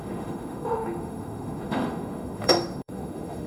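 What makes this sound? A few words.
spark plug handling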